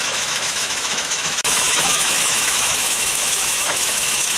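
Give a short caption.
Narrow-gauge (2 ft) steam locomotive running, with a steady hiss of steam.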